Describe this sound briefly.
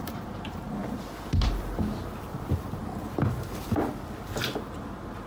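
Kitten clawing at and climbing a lace curtain: scattered light clicks and soft thumps.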